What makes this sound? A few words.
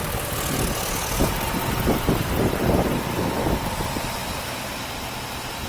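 truck engine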